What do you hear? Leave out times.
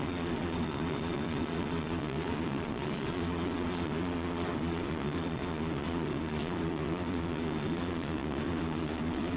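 Interior running noise in the front car of a JR West Special Rapid Service electric train travelling at speed: a steady rumble of wheels on rail with faint clicks, and a faint steady high whine over it.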